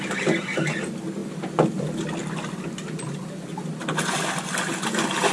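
Water lapping and splashing against a fishing boat's hull, with a single sharp knock about one and a half seconds in; the splashing grows stronger past the middle.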